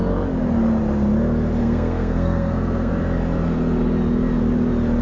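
ATV (quad bike) engine running at steady, moderate revs, close to the microphone. Its pitch dips slightly about a second in, then holds level.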